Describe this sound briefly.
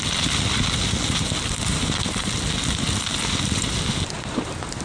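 Wood campfire burning, crackling with many sharp pops over a steady hiss, a pot of pine-sprig tea heating on the logs.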